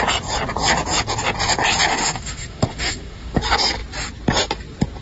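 A reMarkable stylus nib writing on a reMarkable 2 tablet's screen: quiet, short scratchy strokes, with a few sharper ticks in the second half.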